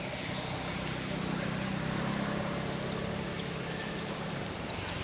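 Steady low drone like a running motor, with a rushing noise over it; a few short high chirps near the end.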